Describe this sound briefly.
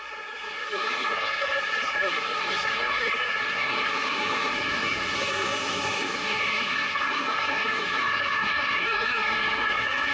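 German two-tone fire-engine siren (Martinshorn) alternating steadily between a high and a low note.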